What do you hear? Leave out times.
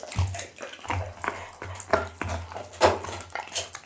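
Pit bull chewing and crunching a raw lamb backbone close to the microphone: fast, irregular wet bites and bone cracks, with a low rumble coming and going underneath.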